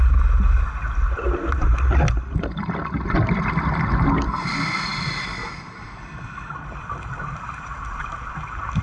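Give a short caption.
A scuba diver breathing underwater through a regulator.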